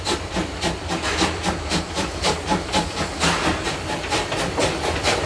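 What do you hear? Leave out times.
Steam locomotive No. 14, a G 3/4 mogul, chuffing and clanking slowly past with hissing steam and rail clatter.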